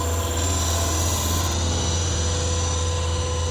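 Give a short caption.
Indian Railways passenger train coaches rolling past close by: a loud, steady low rumble with a faint thin ringing tone over it.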